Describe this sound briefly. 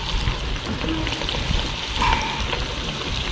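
Breaded fish fingers sizzling in hot frying oil as more pieces are dropped in, a steady crackling hiss.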